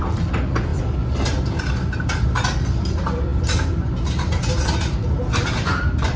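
Metal tongs clicking against shellfish shells and the steel hot pot while moving pieces of squid, a scattering of short sharp clicks over a steady low rumble.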